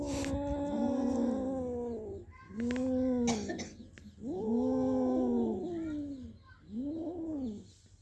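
Kittens yowling and growling over a caught mouse: four long, drawn-out moaning yowls, each rising and then falling in pitch. This is the possessive warning cry of a cat guarding its prey from a rival.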